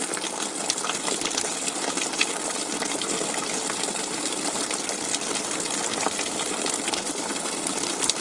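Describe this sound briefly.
Rainwater dripping fast and hard: a dense, steady run of drops, with a few sharper drops standing out now and then.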